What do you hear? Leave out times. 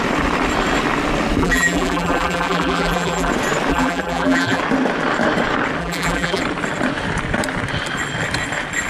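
Mountain bike riding on a dirt singletrack: a steady rush of tyre and wind noise, with small clicks and rattles from the bike as it goes over bumps.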